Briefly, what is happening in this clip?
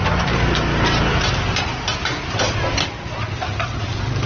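Rice being stir-fried in a large flat pan: a metal ladle and spatula scrape and clack against the pan in quick, irregular strokes over the sizzle of the rice.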